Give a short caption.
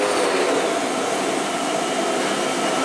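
Vacuum cleaner running steadily.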